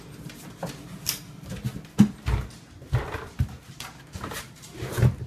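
Excited Labrador retriever puppy moving about, with a few brief vocal sounds from the dog among scattered knocks and bumps; the loudest come about two and five seconds in.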